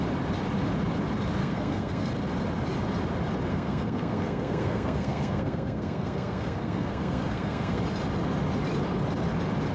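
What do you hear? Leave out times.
Empty rock hopper cars of a long freight train rolling past at close range: a steady, loud rumble and clatter of steel wheels on rail.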